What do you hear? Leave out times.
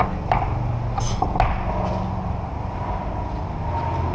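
Wooden pegs knocking into the holes of a peg board as a climber moves up it: irregular sharp wooden knocks, often in quick clusters, over a steady low rumble.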